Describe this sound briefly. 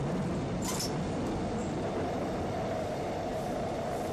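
Korail Seoul Subway Line 3 class 3000 electric multiple unit with Mitsubishi GTO inverter drive, running and heard from inside the passenger car: a loud, steady rumble of wheels and underfloor equipment.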